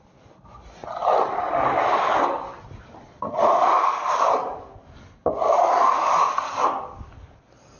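Wide steel smoothing trowel scraping across fresh gypsum plaster on a wall in three long strokes, the second and third starting abruptly, as the plaster is levelled.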